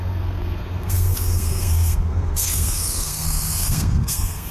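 Aerosol spray paint can hissing in three long bursts, starting about a second in, as paint is sprayed on, over a steady low hum.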